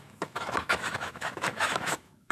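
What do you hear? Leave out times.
Cardboard packaging rustling and scraping as a clipper blade and plastic guide comb are handled in the box insert, with many small clicks.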